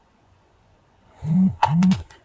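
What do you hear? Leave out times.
Tabby cat during rough play with a person's hand.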